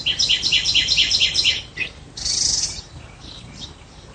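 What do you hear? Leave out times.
A songbird singing.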